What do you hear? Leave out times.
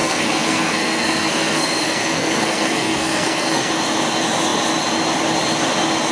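De Havilland Canada Dash 8-300's Pratt & Whitney Canada PW123 turboprop engines idling on the ground: a loud, steady whine and rush with a held hum underneath.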